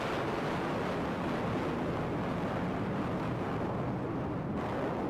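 Jet engine noise from a low flypast of fighter jets, a MiG-21 Bison with two MiG-29s and two Su-30s: a loud, steady rushing noise holding at one level.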